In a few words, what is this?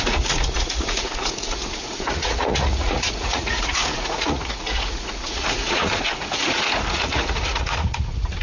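bamboo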